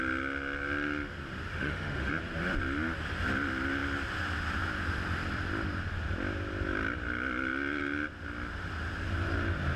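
Motocross bike engine under hard throttle. The revs climb at the start and again about six and a half seconds in, with a sharp drop in pitch about eight seconds in.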